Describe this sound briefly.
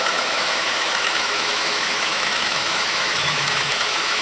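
HO scale model container train rolling past on its track: a steady whir of the motor and the cars' wheels.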